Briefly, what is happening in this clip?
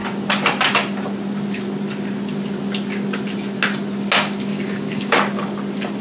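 A small dog eating dry dog food.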